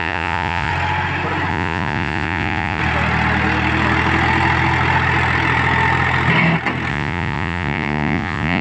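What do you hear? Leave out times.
Farm tractor's diesel engine labouring under load as it hauls a loaded soil trolley up out of a muddy dip. The engine note holds steady.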